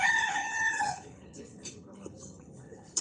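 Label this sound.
rooster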